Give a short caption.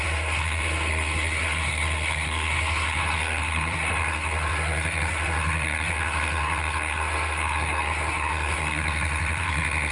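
Simonini two-stroke paramotor engine and propeller running steadily at cruise in flight.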